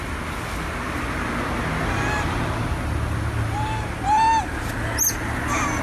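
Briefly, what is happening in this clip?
Formosan rock macaques calling: a few short arched coos.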